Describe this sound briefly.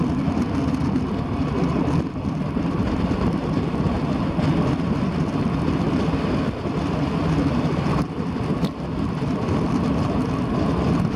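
Steady wind noise buffeting the microphone of a bike-mounted camera on a fast road-bike descent.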